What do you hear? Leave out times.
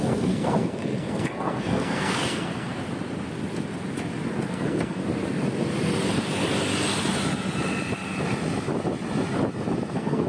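Steady rush of wind and vehicle road noise from riding along a paved road.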